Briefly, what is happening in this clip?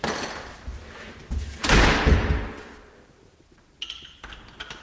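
A house's front door being pushed shut.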